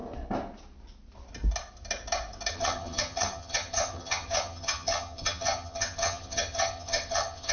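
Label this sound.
percussion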